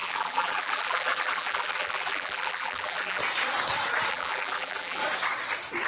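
Audience applause, many hands clapping, mixed with laughter at first, slowly dying away toward the end.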